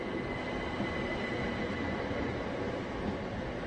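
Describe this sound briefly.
A c2c Electrostar electric multiple unit running close past the platform, its wheels rumbling on the rails under a steady high whine.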